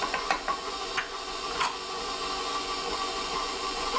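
KitchenAid stand mixer running steadily with its flat beater, creaming butter, sugar and egg in a steel bowl. A few sharp clicks come in the first two seconds.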